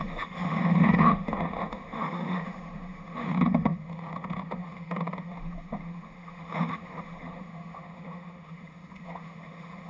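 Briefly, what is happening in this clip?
Water rushing and splashing along the hull of an RS Aero sailing dinghy running downwind through chop.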